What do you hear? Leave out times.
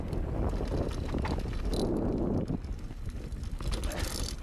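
Dartmoor Primal hardtail mountain bike ridden fast down a dirt forest trail: tyre noise on the dirt, rattles and knocks from the bike over bumps, and wind buffeting the camera microphone.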